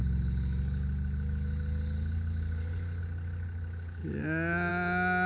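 Range Rover Classic's engine fading steadily as the truck pulls away up a snowy track. About four seconds in, a person's long, drawn-out vocal call rises and then holds for over a second before cutting off sharply.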